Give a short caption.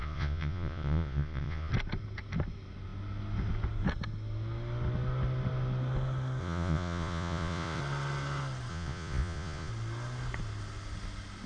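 Boat motor running under way, its engine speed stepping up and down several times, with scattered sharp knocks.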